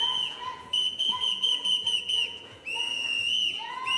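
A whistle blown in three long, steady blasts of about a second each, with short breaks between them.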